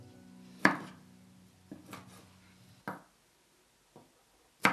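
Chef's knife dicing a tomato on a wooden cutting board: about half a dozen sharp knocks of the blade on the board at uneven spacing, the loudest about a second in and another near the end.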